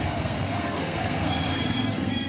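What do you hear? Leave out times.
Motorcycle and car engines running close by in slow street traffic on a wet road.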